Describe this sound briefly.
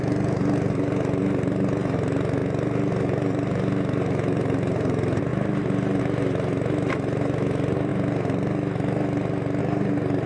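Cobra MX460 SPC petrol rotary lawn mower running steadily under load while cutting grass at its lowest height setting, throwing the clippings out of its side discharge chute.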